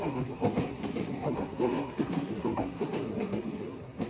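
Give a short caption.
Meitetsu 2200 series and 9100 series electric limited express passing through the platform at speed without stopping. A steady rumble with a rapid clickety-clack of wheels over the rail joints.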